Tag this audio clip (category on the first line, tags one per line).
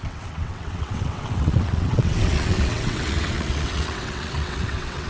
Sound effects > Vehicles
car
outside
automobile
vehicle